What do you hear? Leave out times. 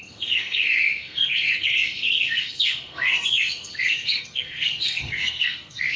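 Crested myna giving a continuous stream of short, high chirps with occasional lower notes, mimicking other birds; the calls are taken to be mostly imitations of juvenile yellow-vented bulbuls.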